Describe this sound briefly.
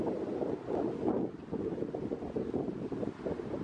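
Wind buffeting the microphone in gusts, a low rumbling rush that swells and drops off repeatedly.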